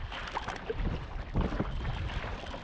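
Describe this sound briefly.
Kayak paddle strokes dipping into the sea.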